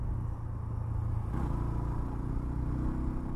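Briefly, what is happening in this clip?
Bajaj Pulsar N125's single-cylinder engine running on the move, with wind and road noise.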